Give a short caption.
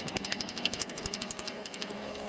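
Steel wire brush scrubbing slag off a fresh stick-weld bead on steel plate.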